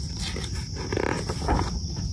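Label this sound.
male voice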